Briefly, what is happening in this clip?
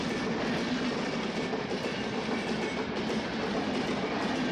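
A Bangladesh Railway intercity express passenger train passing at speed close by, its coaches' wheels running over the rails.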